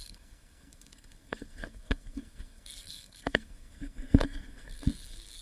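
Irregular knocks and clicks with a few short bursts of hiss as an angler cranks a fishing reel and works a bent rod against a hooked fish; the loudest knock comes a little before four and a half seconds in.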